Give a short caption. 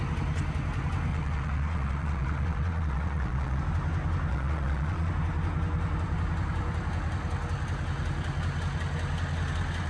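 Chevrolet Silverado 3500HD's turbo-diesel V8 idling steadily, with an even diesel clatter.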